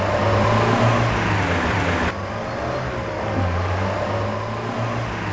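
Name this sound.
car engine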